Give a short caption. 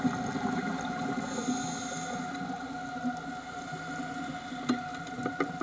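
Underwater sound of a scuba diver breathing through a regulator.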